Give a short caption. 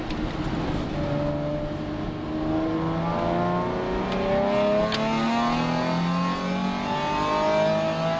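Nissan Fairlady Z (Z33) 3.5-litre V6 engine accelerating, heard from inside the cabin.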